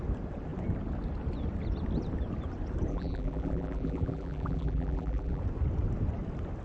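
Steady heavy rain falling on tropical foliage: an even, continuous rush with a strong low rumble. A few faint high chirps come through about one and a half to three and a half seconds in.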